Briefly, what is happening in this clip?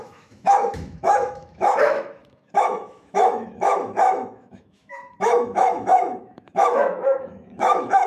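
Dog barking.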